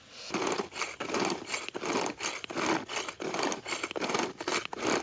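Sweetcorn kernels being crushed in a small hand-twisted plastic grinder with a three-bladed cutter: a quick run of crunching, scraping strokes, about three a second, as the lid is twisted back and forth, starting about half a second in.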